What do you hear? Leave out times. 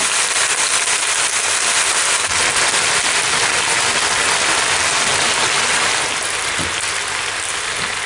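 Komatsuna and shimeji mushrooms sizzling as they stir-fry in hot oil in a frying pan.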